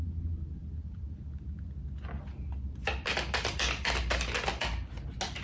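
A deck of tarot cards being shuffled by hand: a quick run of crisp card clicks lasting about two seconds, starting about two and a half seconds in, over a low steady room hum.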